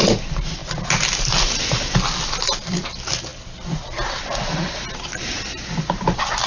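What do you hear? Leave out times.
Plastic shrink wrap being ripped off a sealed box of trading cards.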